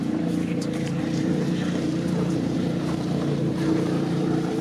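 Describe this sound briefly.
An engine running steadily at an even pitch, with a few faint clicks over it.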